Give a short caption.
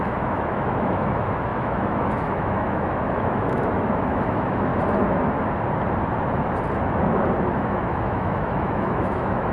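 Boeing 737-800's CFM56-7B turbofan engines running at taxi idle as the airliner taxis past, a steady, even noise with no change in power.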